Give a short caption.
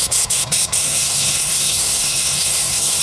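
Spray paint hissing in many short bursts, with brief gaps between them, as the revolver frame is coated black.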